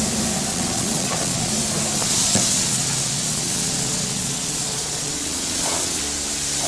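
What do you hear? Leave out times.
High-pressure car-wash spray wand hissing as the jet hits a car's bodywork, with a steady low hum underneath.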